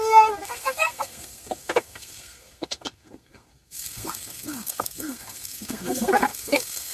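A toddler's high-pitched squealing calls, with clicks of a metal spoon on a hot griddle and a light sizzle of paratha frying. The sound drops out briefly about two and a half seconds in, and a woman's voice comes in near the end.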